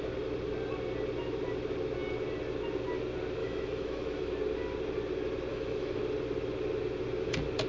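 A steady machine-like hum with an even low drone, and two sharp clicks just after seven seconds in.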